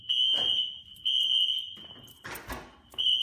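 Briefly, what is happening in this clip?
Wheelock fire alarm horns sounding the temporal-3 evacuation signal: three short, high-pitched beeps.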